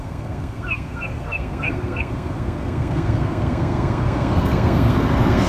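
A Union Pacific diesel freight train approaching, its rumble growing steadily louder. About half a second in, a bird gives five quick falling chirps.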